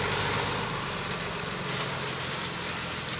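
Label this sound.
water main break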